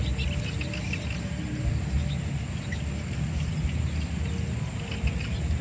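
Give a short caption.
Open-air rice-field ambience: a low, fluctuating rumble like wind on the microphone, with faint scattered bird chirps and a thin steady high tone.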